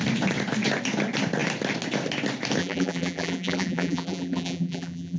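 A small group applauding, with dense scattered claps that die away about five seconds in.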